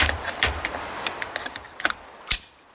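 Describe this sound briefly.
A camera on its quick-release plate is fitted back onto a video tripod's fluid head, with a few soft knocks and rattles of plastic and metal.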